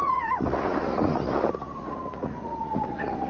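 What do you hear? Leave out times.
Emergency vehicle siren wailing: one long tone that slides slowly down.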